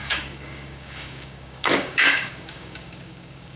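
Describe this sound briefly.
Hand grease gun being pumped into the grease fitting of a new outer tie rod end, filling its rubber boot.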